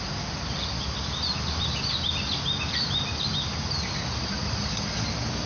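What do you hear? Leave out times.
A steady high-pitched insect drone.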